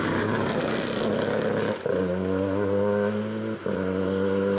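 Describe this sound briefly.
Renault Clio R3T rally car driven hard past on a mountain stage: its engine and tyre noise builds as it approaches.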